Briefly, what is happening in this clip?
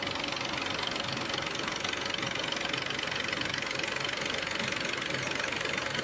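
Tractor engine running steadily, driving a tube-well boring rig and its pump.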